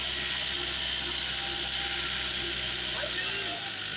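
YTO 604 tractor's four-cylinder diesel engine running steadily under load while pulling a tillage implement through the soil, with an even mechanical hiss over the low engine note.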